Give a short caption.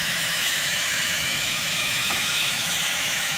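Oxygen-propane torch burning at full flame: a loud, steady hiss as it heats a melting dish of dental gold and silver.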